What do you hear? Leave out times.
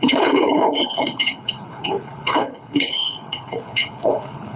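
Irregular metallic clinks and rattles from the clutch chain and sprocket of a VST Shakti 130 DI power tiller as the splined clutch shaft is turned by hand to bring the chain's lock link into position. Some of the clinks ring briefly.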